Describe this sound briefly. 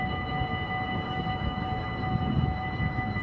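Dutch level-crossing warning bell ringing steadily while the crossing barriers lower, signalling that a train is approaching, over a low rumble of background noise.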